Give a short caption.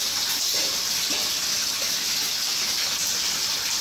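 A Rottweiler mouthing and licking a raw carrot: soft clicks and knocks now and then over a steady hiss like running water.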